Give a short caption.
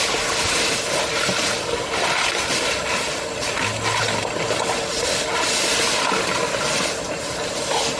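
Asian elephant feeding on grass and stalks: irregular rustling and crunching as it pulls and chews the leaves.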